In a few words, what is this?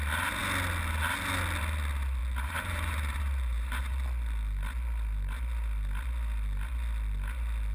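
tractor engine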